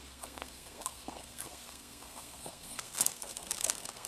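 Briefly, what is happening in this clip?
Rice Krispie treat being picked apart and eaten.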